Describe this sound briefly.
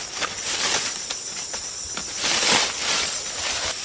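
A steady, high-pitched chorus of forest insects.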